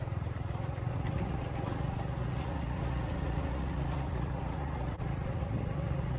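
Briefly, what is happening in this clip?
A vehicle engine running steadily as it travels at an even pace.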